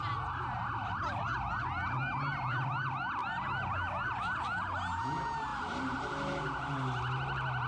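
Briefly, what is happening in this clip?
Several police sirens sounding at once, overlapping slow wails and fast yelps that rise and fall, over the low running of muscle car engines driving past.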